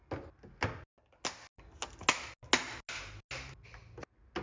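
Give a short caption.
Restocking a fridge: plastic snack cups and food packs set down in clear plastic organizer bins, making an irregular run of sharp clacks and knocks.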